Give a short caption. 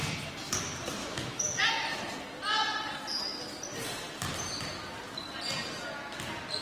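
Basketball game sounds in a gymnasium: a basketball bouncing on the hardwood court, with players and spectators calling out throughout.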